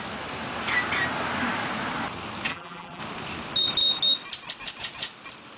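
Grackles calling: a couple of short high notes about a second in, then a high whistle followed by a fast run of sharp ticking notes, about six a second, that stops half a second before the end.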